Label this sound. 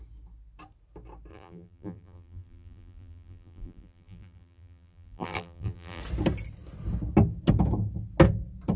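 spanner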